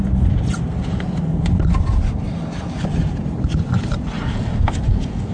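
Leather-gloved hands taping up the end of a disconnected battery cable: rustling and small clicks of handling and tape, with one sharp knock about one and a half seconds in. A low steady hum sounds underneath and stops around the same time.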